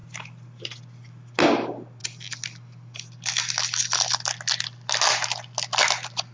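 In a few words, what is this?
foil wrapper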